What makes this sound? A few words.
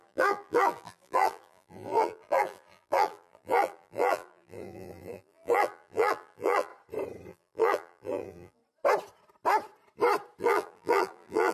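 dog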